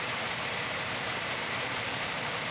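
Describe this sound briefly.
Engine and propeller of an Aeronca 7AC Champion light aircraft in cruise-descent, heard from inside the cabin as a steady, unchanging drone with a thin whine above it.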